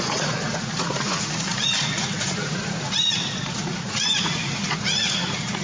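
A series of about five short, high-pitched animal calls, each rising then falling in pitch, over a steady background hiss. The sound drops out entirely for the first half-second.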